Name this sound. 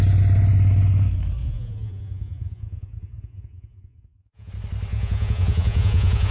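motorcycle engine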